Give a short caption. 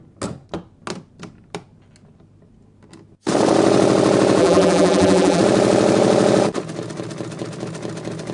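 Lego pneumatic engines running on compressed air: a fast, loud mechanical clatter of pistons and valves, in several separate runs that start and stop abruptly.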